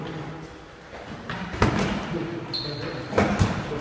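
Boxing gloves smacking in a sparring combination drill: a sharp hit about two seconds in and two quick hits near the end, with a short sneaker squeak on the wooden floor between them, echoing in a large hall.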